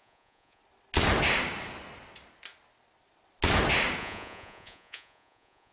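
Evanix AR6 .22 PCP pistol fired twice, about two and a half seconds apart, each sharp report ringing down over about a second. Before the second shot, and again near the end, come pairs of light clicks as the hammer is pulled back for single-action firing.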